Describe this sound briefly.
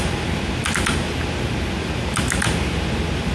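Keys of a Rakk Lam-Ang Pro mechanical keyboard being pressed.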